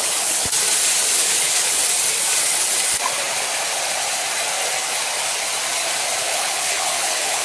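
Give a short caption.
Horizontal band sawmill running, its blade cutting lengthwise through a large red-heartwood log.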